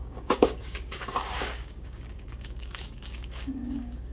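A small cardboard box is handled and opened, and a plastic bag of door-lock parts crinkles. Two light knocks come about half a second in, and the rustling follows about a second in.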